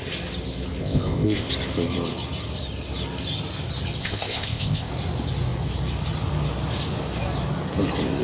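Small birds chirping and twittering, many short high calls scattered all through, over a quiet outdoor background.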